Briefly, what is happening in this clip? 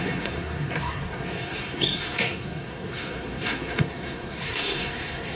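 Handling noise from a handheld camera being moved around.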